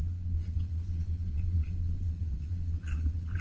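A person chewing a bite of mini quiche, faint, over a low steady hum, with a few soft mouth clicks near the end.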